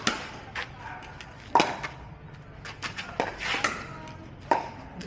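Pickleball rally: paddles hitting a plastic pickleball, a series of sharp, hollow pocks irregularly spaced about half a second to a second and a half apart, the loudest a little under two seconds in.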